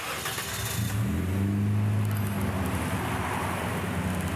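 Toyota Yaris engine running close under the open bonnet: a sudden rush of noise at the start, then a steady low hum that settles in about a second in.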